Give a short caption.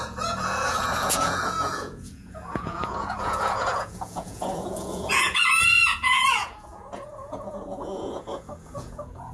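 Chickens calling in a coop.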